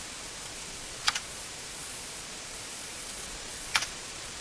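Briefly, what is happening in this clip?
Single clicks from a computer keyboard and mouse during text editing.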